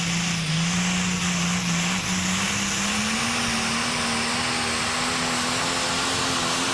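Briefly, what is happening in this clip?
Limited Pro Stock pulling tractor's turbocharged diesel engine running flat out under full load as it drags the weight-transfer sled, loud throughout. Its pitch climbs steadily as it pulls.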